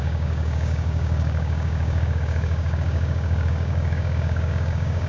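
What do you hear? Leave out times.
Iseki 3510 tractor engine running steadily under load as the tractor, on cage wheels, drags a leveling board through flooded paddy mud.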